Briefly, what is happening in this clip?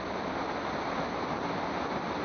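Steady rushing wind noise on the microphone of a camera moving along a road.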